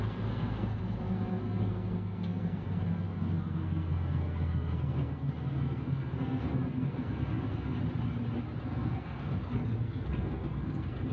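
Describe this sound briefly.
Jeepney engine running while it drives, its pitch shifting a few times as it slows and picks up speed, over road and cabin noise.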